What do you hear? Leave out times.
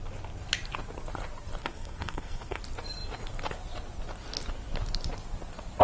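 Close-miked chewing of a mouthful of rice and fried fish, with scattered mouth clicks and smacks and the soft sound of fingers mixing rice on a plate.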